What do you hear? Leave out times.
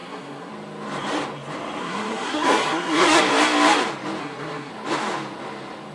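NASCAR stock car V8 engine running, with several louder swells rising and falling in pitch over a steady low hum.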